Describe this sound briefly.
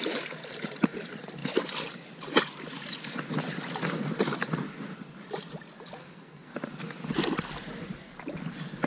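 Irregular splashing and sloshing of stream water, with occasional sharp knocks, as a hooked sea trout thrashes at the bank and is scooped into a landing net.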